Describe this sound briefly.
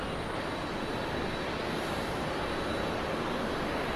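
Jet airliner noise: a Boeing 787-8's engines and its rollout down a wet runway make a loud, steady rushing sound, with a few dull low thumps.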